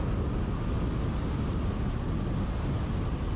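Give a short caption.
Road and wind noise of a car driving along a highway: a steady, deep rumble with a faint constant tone above it.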